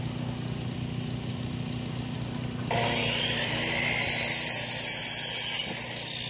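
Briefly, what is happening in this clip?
Timbery M100 portable band sawmill: its engine running steadily.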